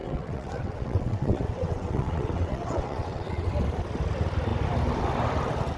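Busy city street noise: a steady rumble of traffic with voices mixed in.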